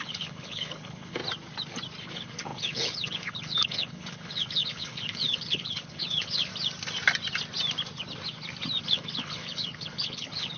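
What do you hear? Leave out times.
Chickens cheeping.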